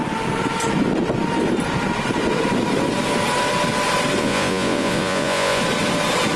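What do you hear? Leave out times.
Class 86 AC electric locomotive moving slowly at close range.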